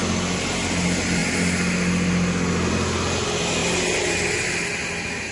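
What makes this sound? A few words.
diesel train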